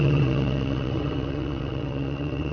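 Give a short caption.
Motor vehicle engine running steadily.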